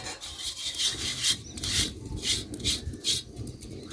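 A wet hand rubbing over an iron tava held over a wood fire, in short repeated strokes about two a second. The tava is being wiped with water so the rotis won't stick.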